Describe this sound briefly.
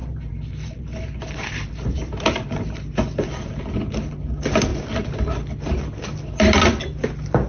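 Cardboard shipping box and its packing being handled: scattered rustles, scrapes and light knocks.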